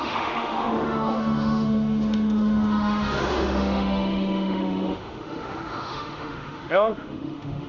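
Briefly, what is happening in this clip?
Motor traffic passing a moving bicycle on a highway.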